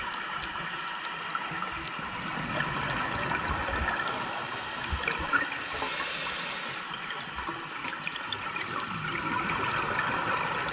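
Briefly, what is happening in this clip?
Scuba diver breathing through a regulator underwater.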